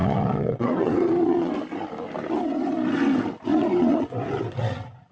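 Tigers roaring and growling as they fight, a run of rough calls with short breaks that dies down near the end.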